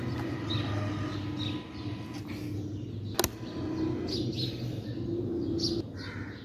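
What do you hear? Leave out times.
Birds chirping in short calls scattered throughout, over a low steady hum.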